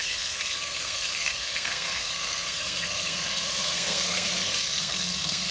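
Finely grated onion sizzling steadily in hot oil.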